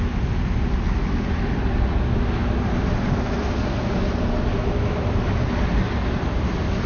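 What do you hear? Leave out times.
Steady rainy street ambience: an even hiss of rain and tyres on the wet road, with a low rumble of wind on the microphone.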